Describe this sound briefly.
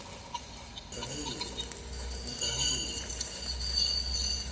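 Manual metal arc (SMAW stick) welding arc crackling and sizzling steadily as a bead is run around a steel pipe joint.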